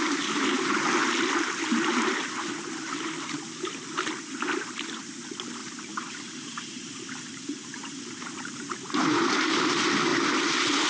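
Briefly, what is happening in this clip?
African elephant wading and splashing in a shallow waterhole.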